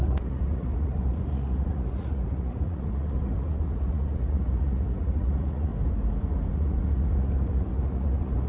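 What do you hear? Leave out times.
Steady road noise inside a moving vehicle's cabin: a low rumble of tyres and engine while driving.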